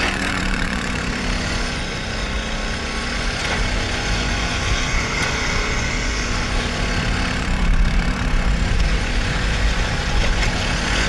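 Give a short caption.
Honda 450 ATV engine running under throttle on a snowy trail, revving up and easing off as it goes.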